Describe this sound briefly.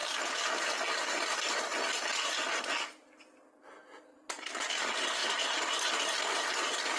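Coffee grinder grinding whole coffee beans in three bursts.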